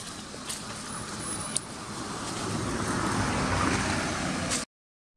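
A car driving past on a road, its road noise swelling over a few seconds to a peak, then cutting off suddenly near the end.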